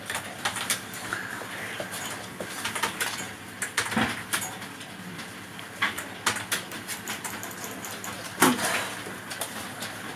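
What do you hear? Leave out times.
A puppy scrabbling about on a wooden floor as it is played with: scattered light clicks and taps of its claws.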